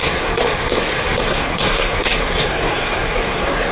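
A steel spoon clicking and scraping against a plastic bowl while mixing grated coconut with tamarind pulp. The short clicks come several in the first two seconds or so, with one more near the end.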